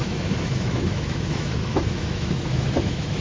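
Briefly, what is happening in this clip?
Inside a car driving through heavy rain on a flooded road.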